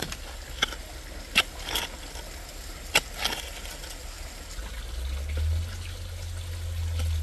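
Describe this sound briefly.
Water trickling, with scattered sharp knocks and taps.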